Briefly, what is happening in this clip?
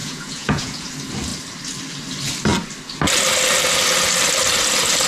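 A kitchen knife chops a whole fish into chunks on a wooden cutting board: irregular knocks.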